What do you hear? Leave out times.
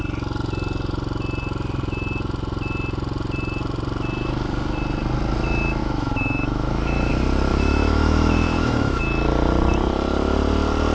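TaoTao TBR7 dirt bike's engine running under way, its pitch rising and falling with the throttle.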